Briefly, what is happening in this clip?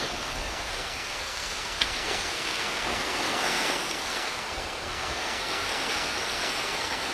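Ocean waves rushing and breaking, with wind on the microphone.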